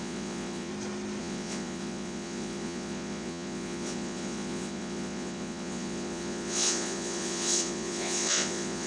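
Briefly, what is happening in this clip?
Steady low electrical hum, with scattered sharp clicks and knocks.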